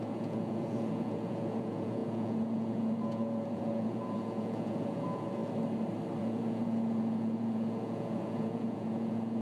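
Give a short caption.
Steady drone of a small aircraft's engine heard inside the cabin in level flight, a constant low hum with a steady tone above it over airflow noise.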